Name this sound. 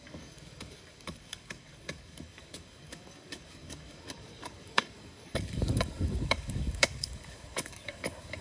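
tapping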